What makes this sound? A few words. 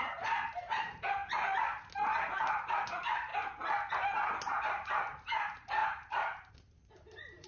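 dog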